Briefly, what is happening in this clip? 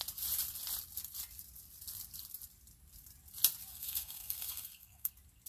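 Leaves and twigs of a fruiting shrub rustling in irregular bursts as branches are brushed and shaken, with a few sharp twig clicks.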